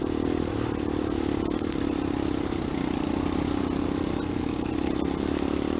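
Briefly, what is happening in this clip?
Dirt bike engine running at a steady, even pace while under way on a trail, heard up close from the rider's own bike.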